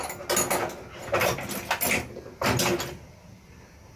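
Workshop handling noise: about four short scraping, sliding sounds in the first three seconds, like parts or tools being moved on a bench, then quiet.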